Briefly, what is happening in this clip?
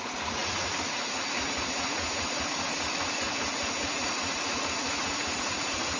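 1966 Ford Fairlane GTA's 390 cubic-inch V8 being started.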